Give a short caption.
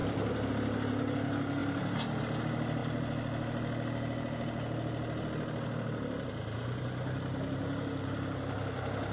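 Diesel engine of a 2002 New Holland TN55 loader tractor running steadily as the tractor drives.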